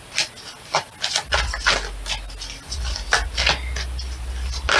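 Tarot cards being handled and drawn from the deck: a series of short, soft card slaps and rustles, the loudest about five seconds in.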